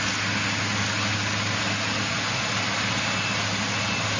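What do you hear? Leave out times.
Excavator-mounted Fecon Bull Hog forestry mulcher working: the diesel engine runs under load and the mulching drum spins, making a steady, unbroken drone as it chews through brush and small trees.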